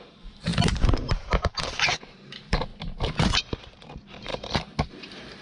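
Tools, parts and a paper towel being handled on a workbench: a quick run of sharp clicks and knocks in the first few seconds, then sparser ones, with paper rustling and tearing.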